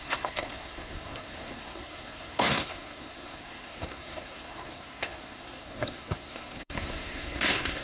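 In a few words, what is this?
knocking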